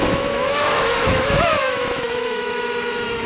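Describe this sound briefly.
ZMR250 racing quadcopter's four brushless motors and propellers whining, heard from the onboard camera. The pitch swoops up and down again and again as the motor speed changes.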